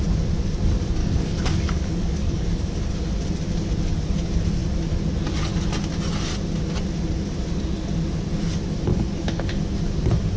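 A steady low hum runs throughout. Over it, black pepper is shaken from a shaker for about a second, starting about five and a half seconds in. Near the end come a few light knocks of a hand and shaker against an aluminium sheet pan.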